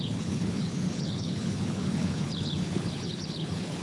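Outdoor ambience: low, steady background noise with a few short, high bird chirps scattered through it.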